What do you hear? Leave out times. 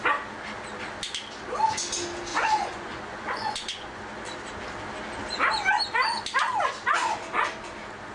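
A ten-week-old German shepherd puppy yipping and whining in short bursts, over a steady hum, with scattered sharp clicks.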